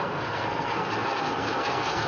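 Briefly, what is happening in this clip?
JetCat P-220RXi turbine of a 1:3.3-scale Fiat G.91 model jet in flight, a whooshing jet noise.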